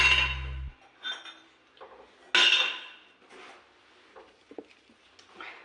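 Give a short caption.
Hard objects knocking and clinking as they are handled.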